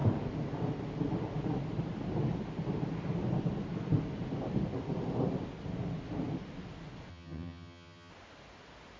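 Thunder rolling, loudest and crackling at first, then rumbling on with a few swells and dying away about seven and a half seconds in, leaving a faint hiss.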